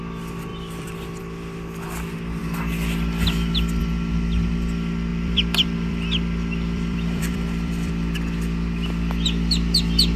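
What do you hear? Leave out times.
Newly hatched Muscovy ducklings peeping: short, high rising chirps, a few single ones.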